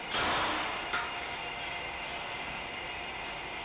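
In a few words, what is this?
workshop machinery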